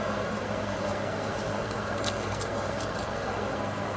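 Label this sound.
background hum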